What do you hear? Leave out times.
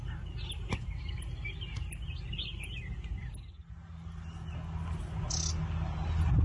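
Outdoor field ambience.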